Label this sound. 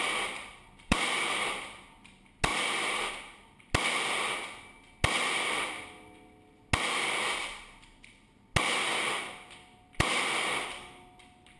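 pistol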